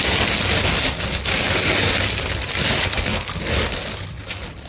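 Plastic snack packet crinkling and rustling as treats are taken out of it, busiest for the first few seconds and then dying down.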